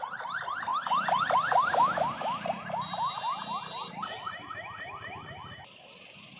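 Emergency vehicle siren yelping: quick rising sweeps about four a second. It grows louder to about one and a half seconds in, then fades away.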